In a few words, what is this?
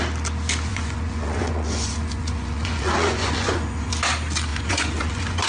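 wooden board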